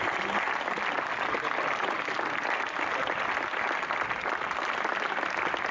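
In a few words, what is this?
crowd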